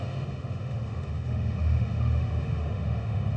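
A low, steady rumbling drone with a faint hiss above it.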